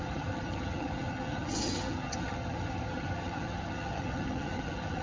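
Steady hum of an air conditioner in a small room, with a short hiss about two seconds in and a faint click just after.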